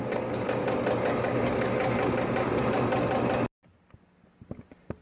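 Electromechanical pinball machine's score motor running through a reset, a steady hum with rapid, evenly spaced clicking of its cam switches and relays, about five or six clicks a second. The 1,000-point score reel is not resetting to zero, so the motor keeps cycling. It stops abruptly about two-thirds of the way through, leaving only a few faint clicks.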